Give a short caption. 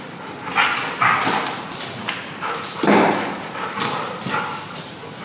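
Siberian huskies play-fighting on a tile floor: claws click and scrabble on the tiles amid play growls and grumbling vocalisations.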